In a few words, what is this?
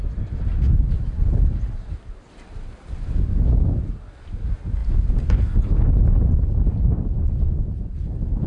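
wind noise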